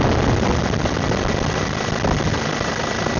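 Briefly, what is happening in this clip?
Helicopter in flight, heard from on board: loud, steady engine and rotor noise with a faint steady whine.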